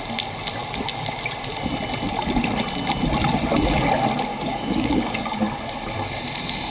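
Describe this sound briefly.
Underwater sound of a scuba diver breathing through a regulator.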